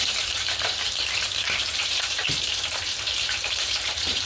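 Red fish frying in hot oil in a pan: a steady sizzle with scattered crackles and a few sharper clicks.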